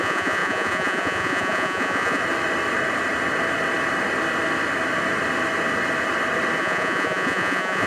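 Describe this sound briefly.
Steady, even background hiss with a couple of faint clicks.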